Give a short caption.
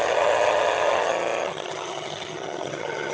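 Chainsaw cutting into a standing tree trunk, its engine pitch wavering under load.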